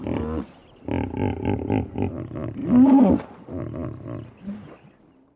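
Hippopotamus calling: a run of grunting calls with bending pitch, loudest about two and a half seconds in and fading out about four and a half seconds in.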